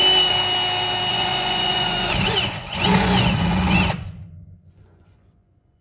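Power drill running at speed, drilling out the crank pin hole through a crank-pinning jig into the crankshaft snout of an LS engine. It runs with a steady high whine for about two and a half seconds, slows and picks up briefly, runs again for about a second, then stops about three and a half seconds in.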